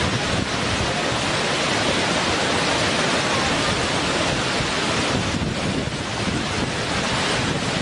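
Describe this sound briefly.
Waterfall: a steady, even rush of falling water.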